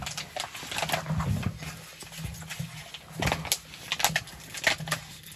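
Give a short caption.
Small kindling fire crackling and snapping in the firebox of a G-Stove camp wood stove with its door open, in irregular sharp pops.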